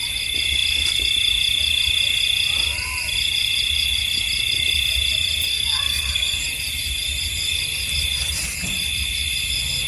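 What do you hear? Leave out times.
Night insect chorus.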